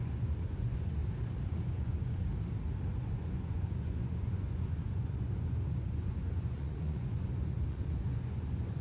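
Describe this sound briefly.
Container freight train's wagons rolling past on the rails: a steady low rumble that does not let up.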